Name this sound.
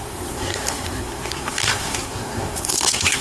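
book pages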